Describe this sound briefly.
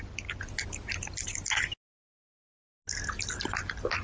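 A cat eating soft wet meat up close: quick wet smacking and licking clicks.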